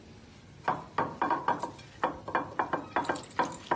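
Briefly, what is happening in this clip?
Hand mixing flour and liquid into a crumbly dough in a cut-glass bowl, fingers knocking and clinking against the glass.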